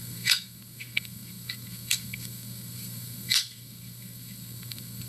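Black folding pocketknife being worked in the hand, its blade and lock snapping with three sharp metallic clicks about a second and a half apart.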